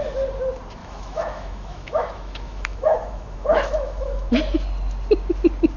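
Puppy whining, then giving short yips about every second while play-chasing. Near the end comes a quick run of about six short yaps.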